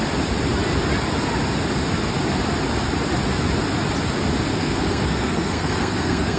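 Steady rush of a wide, tiered waterfall pouring over rock ledges into a shallow pool.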